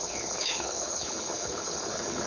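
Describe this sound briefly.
Handheld gas blowtorch flame hissing steadily as it heats an aluminium joint toward brazing temperature for a Lumiweld rod.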